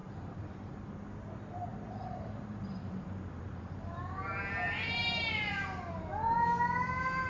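Cats yowling in a standoff: faint low growling yowls at first, then a long yowl that rises and falls about three and a half seconds in, followed by a longer, louder one. These are the threat calls of angry cats warning each other off.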